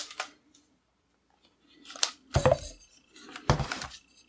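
Ice cubes clinking and shifting in a plastic bowl as it is handled and set down on a table: a few faint clicks, then two louder short clatters about halfway through and near the end.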